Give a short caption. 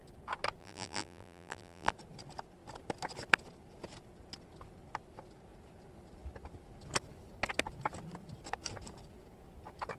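Wooden jigsaw puzzle pieces being picked up, shuffled and set down on a cork board: faint, irregular clicks and light scrapes.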